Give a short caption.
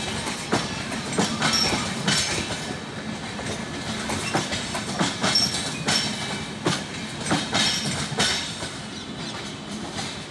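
Indian Railways passenger coaches rolling past, their wheels clattering over rail joints in a steady run of sharp clicks over a rumble.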